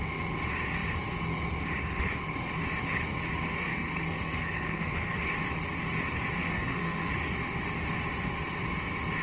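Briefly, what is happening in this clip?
Outboard motor of a rigid inflatable boat running steadily, with wind and water noise.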